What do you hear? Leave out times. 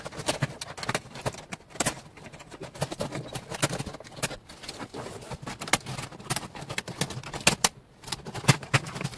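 Scissors snipping through chicken wire.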